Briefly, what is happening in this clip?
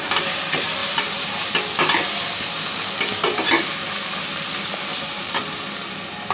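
Onions, green chillies and tomatoes sizzling as they fry in oil in an open aluminium pressure cooker. A steel spatula stirs and scrapes against the pot in irregular clicks.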